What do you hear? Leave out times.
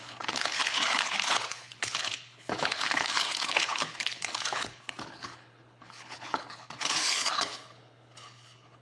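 Cardboard hobby box of 2013-14 Upper Deck SP Game Used hockey cards being opened and its foil card packs handled, the wrappers crinkling and rustling in irregular bursts. A steady low hum sits underneath.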